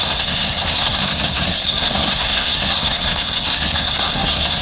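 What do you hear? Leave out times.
Small motor vehicle's engine running steadily and loudly, heard close from on board as the vehicle moves.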